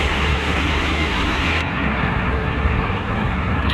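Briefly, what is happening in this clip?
Busy city road traffic.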